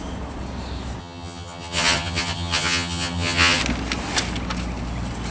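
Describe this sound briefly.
A new Jeep soft top's fabric and clear plastic window crinkling and flapping as it is unfolded by hand from its shipping folds.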